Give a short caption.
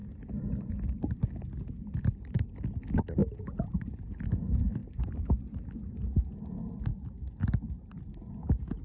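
Muffled underwater noise heard through a submerged camera: a low, steady rumble broken by frequent irregular clicks and knocks.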